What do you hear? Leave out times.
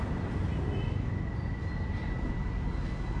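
Busy street traffic: a steady low rumble of passing cars and motorbikes, with a thin steady high tone over it.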